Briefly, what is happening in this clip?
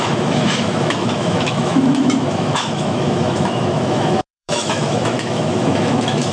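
Busy food-stall kitchen: irregular knocks and clatter of cookware and utensils over a steady background of noise.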